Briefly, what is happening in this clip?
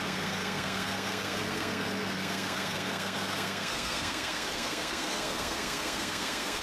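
Allis-Chalmers D-17 tractor engines idling steadily.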